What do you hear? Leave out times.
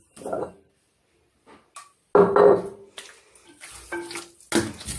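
Hands kneading dough in a glazed earthenware bowl: a run of irregular thuds and slaps as the dough is pushed, folded and pressed against the clay.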